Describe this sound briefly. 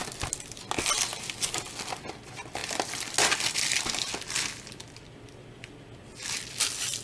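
A cardboard trading-card hobby box being handled and opened by hand: irregular crinkling, tearing and scraping with scattered sharp taps.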